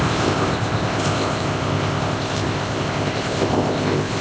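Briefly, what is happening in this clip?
Outboard motor of an inflatable boat running steadily under way, with water splashing against the hull and wind on the microphone.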